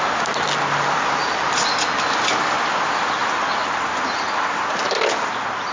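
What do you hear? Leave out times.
Kittens playing: scattered light clicks and taps over a steady hiss.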